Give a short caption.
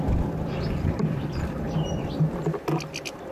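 European goldfinch pecking and cracking black sunflower seeds in a metal feeder bowl: irregular sharp clicks and taps, with a few short high-pitched chirps.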